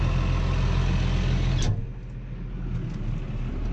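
McCormick tractor's diesel engine running steadily, heard through the open cab door. About two seconds in the cab door shuts with one sharp clunk, and the engine sound drops and turns muffled inside the closed cab.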